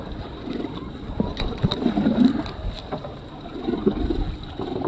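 Wind buffeting the microphone and water sloshing around a small boat, with scattered knocks and clicks as a large fish is lifted out on the line and handled over the stern.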